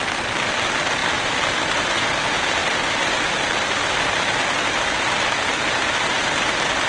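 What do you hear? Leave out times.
Steady heavy rain: an even hiss at a constant level.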